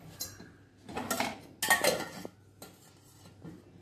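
Kitchenware clinking and scraping against a ceramic mug while a drink is strained into it: a handful of short clatters, the loudest about two seconds in.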